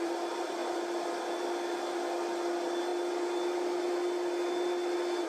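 Countertop blender running steadily at high speed, puréeing soaked peeled split mung beans and water into a thick pancake batter. It is switched off near the end, and the motor's whine falls in pitch as it spins down.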